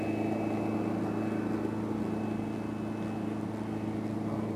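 A boat's motor running steadily, an even low hum that holds the same pitch throughout.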